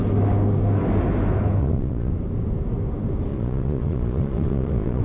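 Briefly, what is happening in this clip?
A Lisbon Remodelado heritage tram heard from on board while it is moving: a steady low rumble of wheels on rails and running gear.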